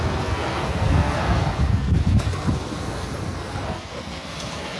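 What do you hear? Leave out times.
Small Gulf of Mexico waves breaking and washing up the beach, with wind gusting across the phone's microphone.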